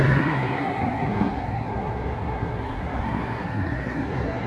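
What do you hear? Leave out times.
Road traffic passing close by: vehicles going past one after another.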